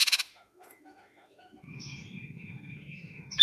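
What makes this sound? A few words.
babbler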